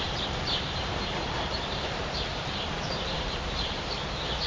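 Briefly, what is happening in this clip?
Steady rain falling.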